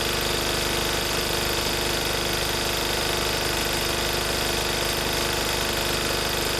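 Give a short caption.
Lister Petter AD1 single-cylinder air-cooled diesel engine running steadily at its governed 3000 rpm, driving a 5 kVA Markon generator.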